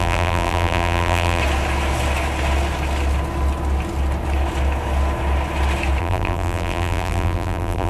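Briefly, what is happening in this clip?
Volvo wheel loader's diesel engine running steadily as a low rumble.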